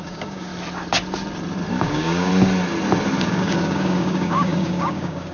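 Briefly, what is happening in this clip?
Small motor scooter with a sidecar running as it approaches.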